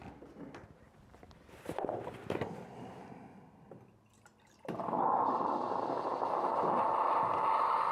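Milk poured from a carton into a small stainless steel milk pitcher. A steady splashing pour starts about four and a half seconds in and eases off near the end. Before it come a few light knocks and clicks of the carton being handled.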